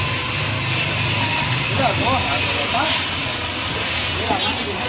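Steady, loud hiss with a low rumble under it, and faint, indistinct voices of people talking in the background.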